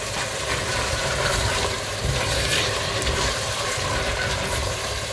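Chicken curry sizzling in a stainless steel pot as a silicone spatula stirs through it.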